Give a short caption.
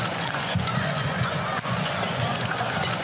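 Badminton rally: a string of sharp, irregular racket hits on the shuttlecock, with shoe squeaks and footfalls on the court mat over a low arena crowd murmur.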